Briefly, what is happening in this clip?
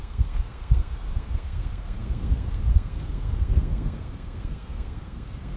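Wind buffeting the microphone.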